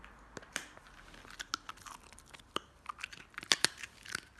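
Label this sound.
dog chewing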